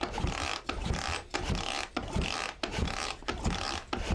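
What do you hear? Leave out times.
Dnepr K-650 boxer-twin motorcycle engine being turned over by foot on the kickstarter again and again.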